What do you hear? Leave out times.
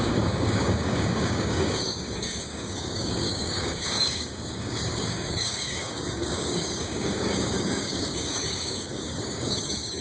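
Manifest freight train's cars rolling past at close range: a steady rumble of steel wheels on the rail.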